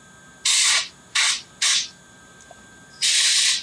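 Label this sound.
airbrush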